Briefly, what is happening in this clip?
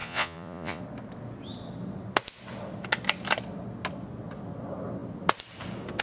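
Marlin bolt-action .22 rifle firing CB Long low-velocity rounds.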